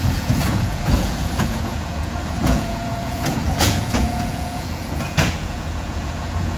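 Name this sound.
garbage truck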